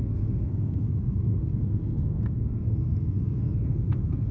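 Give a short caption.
Steady low rumble of an Airbus A330-300 airliner's engines and airflow, heard inside the passenger cabin, unchanging throughout.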